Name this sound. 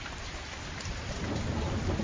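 thunderstorm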